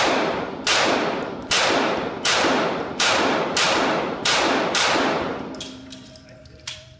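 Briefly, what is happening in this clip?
Springfield XD-S 9mm pistol shots in an indoor range, each with a long echoing tail.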